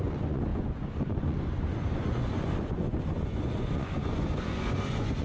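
Wind buffeting a moving road bike's action-camera microphone: a loud, steady low rumble from riding at speed.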